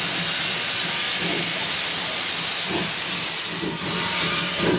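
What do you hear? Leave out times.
Steam locomotive running with a steady loud hiss of steam.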